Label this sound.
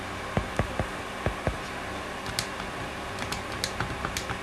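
stylus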